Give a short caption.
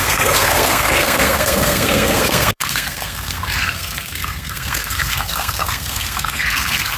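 Water trickling and pouring.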